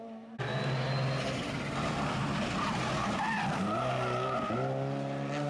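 A Subaru Impreza rally car's turbocharged flat-four engine passing at full race speed. It starts suddenly about half a second in, then the pitch drops and climbs again with each gear change as the car accelerates away. Before that, another rally car fades into the distance.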